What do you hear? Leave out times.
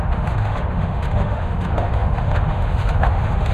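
Dogue de Bordeaux wading in a shallow plastic paddling pool, its legs and head splashing and sloshing the water in irregular bursts, over a steady low rumble.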